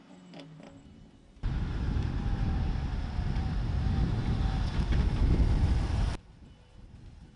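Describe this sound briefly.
Car driving across a car park: a faint engine note rising in pitch.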